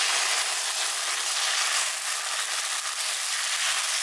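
Dosa batter of rice and arrowroot sizzling with a steady hiss on a hot cast-iron tawa as it is ladled on and spread in circles.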